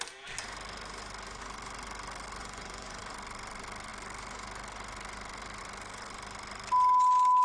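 Old film projector running, a steady whirr and hiss with a few clicks early, as heard under a film countdown leader. Near the end a steady high beep sounds for about a second, louder than the whirr.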